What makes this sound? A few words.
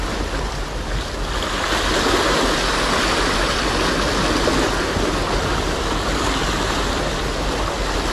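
waves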